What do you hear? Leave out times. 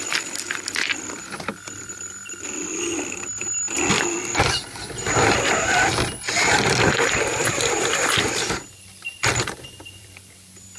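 Novak Ballistic 18.5-turn brushless motor of an Axial SCX10 RC rock crawler whining in short runs as it climbs rocks, with tyres and chassis scraping and knocking on stone.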